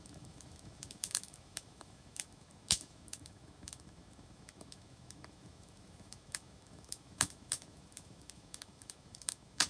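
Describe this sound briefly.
Small wood campfire crackling in a Skotti portable grill: irregular sharp pops and snaps over a faint low hiss of flames.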